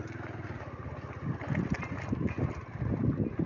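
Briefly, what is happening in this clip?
A small vehicle's engine running steadily at low speed over a rough gravel road, with irregular jolts and rattles from the bumps and wind buffeting the microphone.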